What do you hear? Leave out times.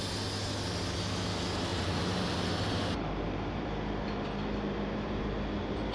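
Wood-Mizer Super 70 band sawmill sawing oak: the blade cutting through the log over a steady machine hum.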